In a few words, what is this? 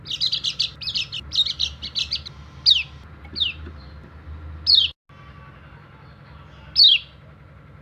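white-eye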